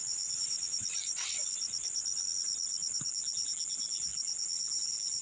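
Insect chorus: a steady high-pitched drone with a fast, even pulsing trill under it.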